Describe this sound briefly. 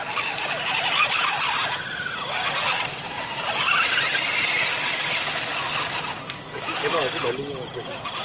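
Steady high drone of insects, with the faint whine of a small electric RC crawler motor as the truck climbs and tips over on a dirt mound.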